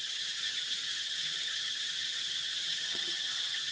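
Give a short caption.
A steady, unbroken insect chorus: a high-pitched buzzing drone that holds the same level throughout.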